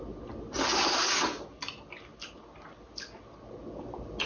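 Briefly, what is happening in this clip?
Wet, squishy sounds of crawfish being peeled by hand and eaten, with soft clicks and smacks.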